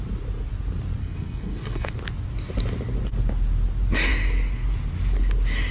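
A cat purring steadily, with a few light taps and one sharp click about three and a half seconds in.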